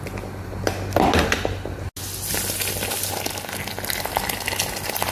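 A metal slotted ladle knocks a few times against the pot as it stirs the yogurt sauce, about a second in. After a short break, lamb is boiling in the jameed (yogurt) sauce with a steady bubbling crackle.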